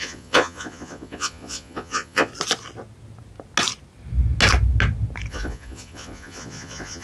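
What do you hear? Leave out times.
Metal spoon stirring a thick creamy paste in a ceramic bowl, clicking and scraping against the bowl's sides in quick, irregular strokes.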